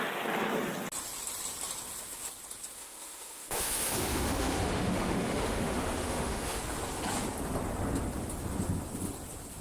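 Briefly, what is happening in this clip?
Thunderstorm: rain with thunder rumbling just after a close lightning strike.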